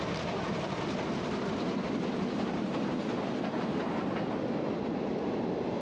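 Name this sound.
steam train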